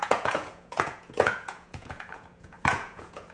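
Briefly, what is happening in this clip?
Plastic Speed Stacks sport-stacking cups clattering as they are rapidly stacked up and down on a stacking mat.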